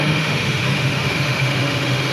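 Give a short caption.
Crane truck's diesel engine revved up and held high for long stretches, falling back and rising again several times, as it runs the hoist during the lift.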